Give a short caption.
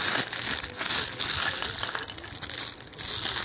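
Plastic wrapper of a packet of chocolate biscuits crinkling continuously as the packet is handled and the biscuits are tipped out onto a clear plate.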